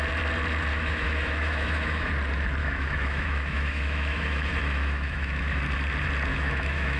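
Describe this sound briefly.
Small racing hydroplane's engine running hard at speed, with rushing wind and spray.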